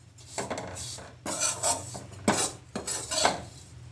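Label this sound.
spoon scraping pan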